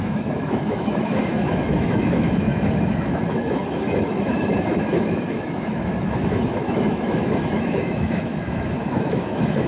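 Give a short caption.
Empty railway tank wagons of a freight train rolling past at close range.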